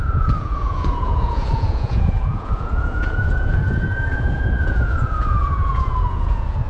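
Emergency-vehicle siren wailing: one tone that climbs quickly, then sinks slowly, repeating about every five seconds, over a low rumble.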